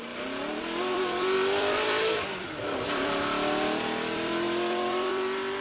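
Vehicle engine revving up under acceleration. Its pitch climbs steadily, drops sharply about two and a half seconds in, then climbs again before fading out at the end.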